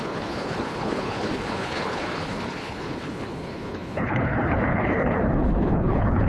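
Ocean surf breaking and washing up the beach, a steady hiss. About four seconds in it changes to louder, duller water rushing and splashing close up as a surfboard is paddled through breaking whitewater.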